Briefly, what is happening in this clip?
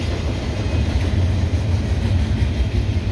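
Double-stack container freight cars rolling past, their steel wheels running over the rails in a steady, loud, low noise.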